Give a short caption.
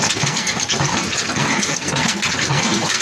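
Old 22 hp single-cylinder horizontal diesel engine with a large flywheel running steadily, with a rhythmic mechanical clatter.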